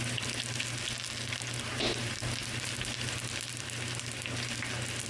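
Battered pike pieces frying in hot oil in a frying pan: steady sizzling with many sharp crackling pops. Shortly before the end it cuts abruptly to a louder steady hum.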